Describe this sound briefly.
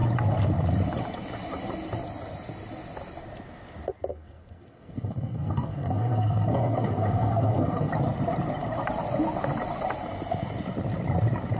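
Scuba diver breathing through a regulator, heard underwater.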